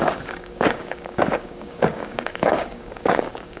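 Footsteps of a person walking at a steady pace, about three steps every two seconds.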